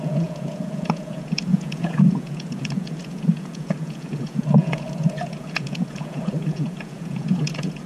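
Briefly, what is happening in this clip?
Underwater ambience picked up by a submerged camera.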